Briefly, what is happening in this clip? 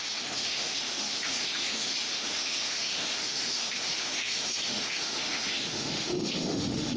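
Heavy rain pouring steadily, with low rolls of thunder rumbling through it several times.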